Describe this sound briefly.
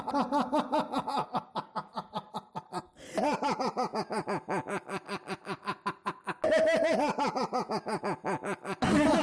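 A man's villainous laugh, the demon Mahishasura's laugh.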